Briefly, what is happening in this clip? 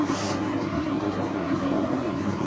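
Steady low hum with a faint even hiss from a stainless pot still heated on an induction hob, its black-currant mash boiling inside.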